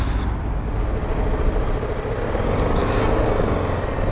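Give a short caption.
Motorcycle engine running amid street traffic, with strong wind rumbling on the microphone.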